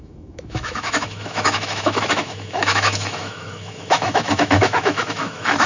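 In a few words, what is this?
bread knife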